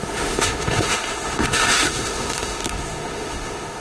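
Footsteps through leaf litter and patchy snow on a forest floor, with soft irregular crackles and one sharp snap about one and a half seconds in.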